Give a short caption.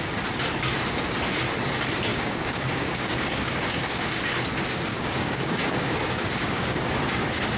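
Hail mixed with rain pelting the wet pavement and nearby surfaces: a dense, steady patter of many separate small impacts.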